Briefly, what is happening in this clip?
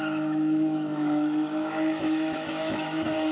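BMW engine revved hard and held at high revs, up near the rev limiter, while its tyres spin and squeal in a smoky burnout.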